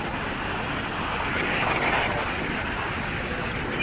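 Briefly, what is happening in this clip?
Steady beach ambience of surf and wind noise.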